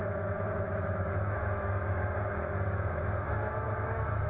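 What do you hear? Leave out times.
DJI Phantom quadcopter's four motors and propellers buzzing steadily in flight, heard from the GoPro mounted on the drone.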